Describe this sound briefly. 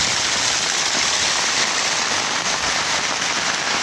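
Heavy tropical downpour: a steady, even hiss of rain on the ground, with streams of rainwater pouring down a stone wall.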